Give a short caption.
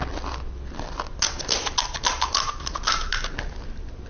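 Close-miked crunching and chewing of crisp, filled pani puri shells.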